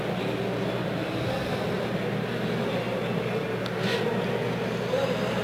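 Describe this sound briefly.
Steady background noise of a busy event hall.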